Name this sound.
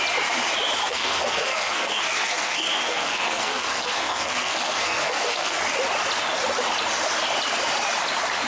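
stream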